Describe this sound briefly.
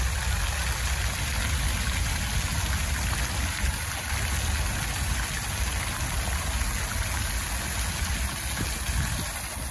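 Illuminated fountain jets falling back into the water with a steady splashing hiss, over a low rumble.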